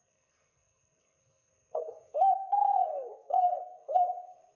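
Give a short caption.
Spotted dove cooing persistently.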